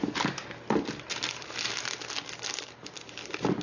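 Thin plastic bag crinkling and rustling as a hand handles it, with sharper crackles about a second in and again near the end.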